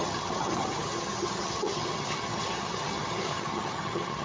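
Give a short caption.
Wooden spoon stirring chopped onion in a stainless steel pot of hot oil, with a few short knocks of the spoon against the pot.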